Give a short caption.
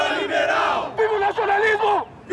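Man shouting political slogans in Portuguese through a handheld megaphone ("Liberals out", "Long live nationalism"). He gives about four long, held shouted phrases with short breaks between them.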